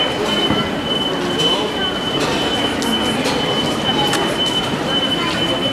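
Busy pedestrian street ambience: a murmur of many people's voices with scattered clicks and knocks, under a thin, steady high-pitched whine that runs throughout.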